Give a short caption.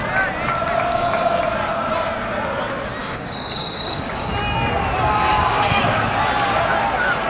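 Football stadium crowd: many voices shouting and calling from the stands over a steady background noise.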